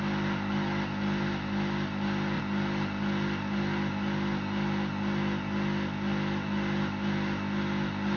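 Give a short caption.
Hot-air rework station running at half airflow.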